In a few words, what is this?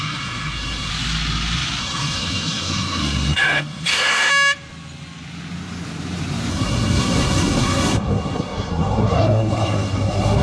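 truck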